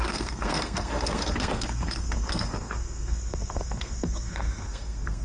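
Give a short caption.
Small hard parts clinking and rattling as they are handled.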